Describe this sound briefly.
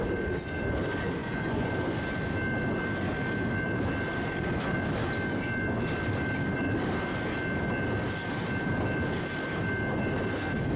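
Double-stack intermodal container cars of a freight train rolling past close by.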